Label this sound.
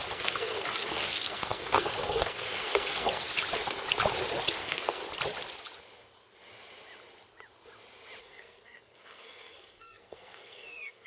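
water splashing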